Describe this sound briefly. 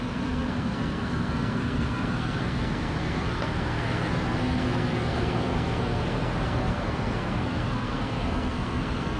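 Dodge Charger GT's 3.6-litre V6 running at a steady hum while driving, with tyre and road noise.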